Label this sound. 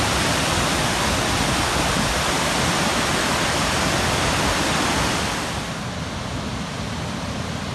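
dam spillway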